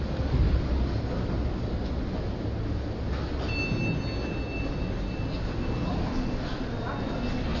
Atrium City Hall in The Hague. A pretty quiet summer afternoon.
Recorded with a Zoom H2 with additional Sound Professionals SP-TFB-2 binaural microphones.